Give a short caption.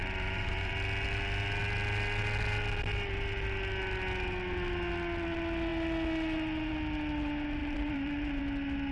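Motorcycle engine running at speed on the road.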